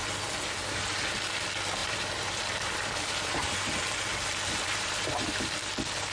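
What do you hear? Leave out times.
Tomato-onion masala sizzling in oil in a nonstick frying pan while a wooden spoon stirs in freshly added ground spices. A few clicks of the spoon against the pan sound through the steady sizzle.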